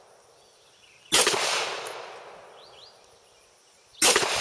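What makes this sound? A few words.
pistol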